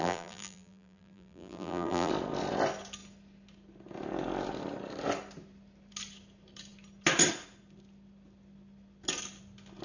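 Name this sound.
pastry wheel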